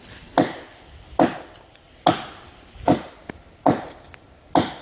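A hatchet chopping into a fallen log: six sharp, evenly paced blows, about one every 0.8 seconds.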